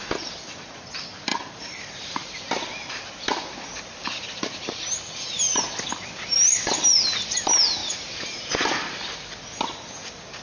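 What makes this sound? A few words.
tennis ball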